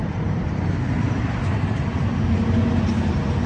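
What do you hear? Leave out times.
Motor vehicle engine running with a steady low hum that grows louder.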